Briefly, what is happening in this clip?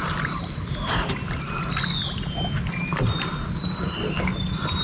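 A few sharp knocks and clicks from the small wooden boat and fishing gear while lures are retrieved, over a steady low background.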